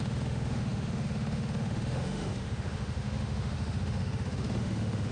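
Side-by-side UTV's engine running as it crawls up a steep rock step, with a short rise in revs about two seconds in.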